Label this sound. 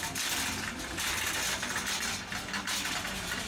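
shopping cart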